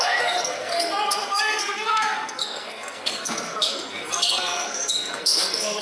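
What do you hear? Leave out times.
A basketball being dribbled on a hardwood gym floor during live play, mixed with indistinct shouting from players and spectators, echoing in a large gymnasium.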